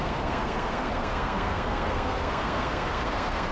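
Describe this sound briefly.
Steady outdoor rushing noise with wind buffeting the microphone in low, irregular thumps.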